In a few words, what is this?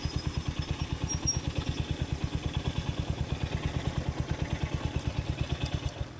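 motorcycle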